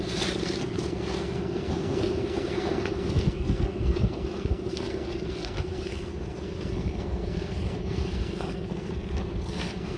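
Boat motor running at a steady pitch while under way, with wind buffeting the microphone and water rushing past. The sound cuts off abruptly near the end.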